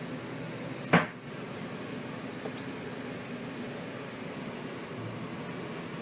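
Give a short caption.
Steady even background noise.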